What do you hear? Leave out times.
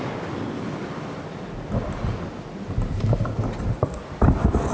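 Irregular knocks, thumps and shuffling as people move and sit down on wooden church seats, with scattered handling knocks.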